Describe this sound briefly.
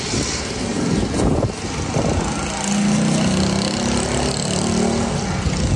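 Wind buffeting a phone's microphone outdoors, a loud uneven rumble.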